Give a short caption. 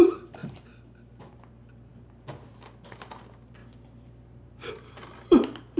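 A man's sobbing: short whimpers and gasps with quiet pauses between them.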